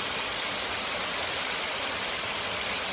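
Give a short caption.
Small stream waterfall pouring over a rock ledge into a pool: a steady rush and splash of falling water.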